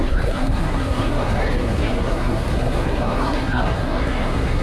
Huaide St., Nantun Dist., Taichung City - Old community
Bird call, Outside the market building, Traffic sound, Old community, Binaural recordings, Sony PCM D100+ Soundman OKM II